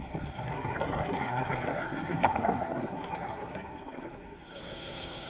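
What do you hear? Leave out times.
Scuba diver breathing through a regulator.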